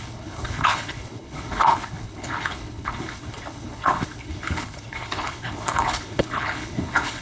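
Gloved hands kneading raw minced beef with melted spiced butter in a glass bowl: irregular wet squishing, the loudest about one and a half seconds in. The butter and spices are being worked through the meat for kitfo.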